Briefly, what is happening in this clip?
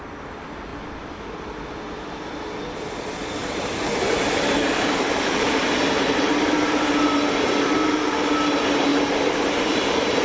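ICE high-speed electric train passing close by.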